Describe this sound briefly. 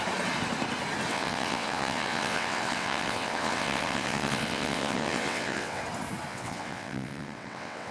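LHB passenger coaches rushing past at speed on the adjacent track, a steady roar of steel wheels on rail with clickety-clack over the rail joints.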